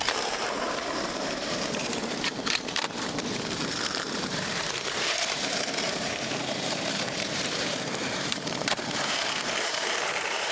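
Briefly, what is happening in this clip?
Skateboard wheels rolling on rough asphalt, a continuous rumbling hiss, with a few sharp clacks of the board hitting the ground now and then.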